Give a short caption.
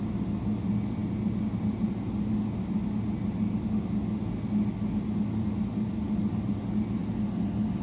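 Airliner cabin noise while taxiing, heard from a window seat over the wing: a steady low drone and hum from the jet engines at taxi power and the cabin air system.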